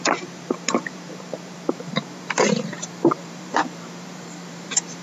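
Scattered light taps, knocks and a brief scrape as a sealed cardboard hobby box of trading cards is handled and turned over on a wooden desk, over a faint steady hum.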